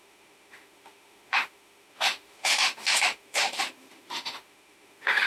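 Handling noise as small board-game tokens and pieces are picked up and set down in a cardboard box insert: a series of short, irregular clicks and rustles.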